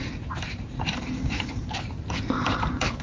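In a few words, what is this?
bolt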